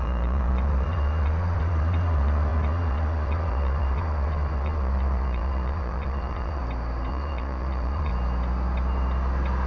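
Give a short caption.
Volvo FMX truck's diesel engine running.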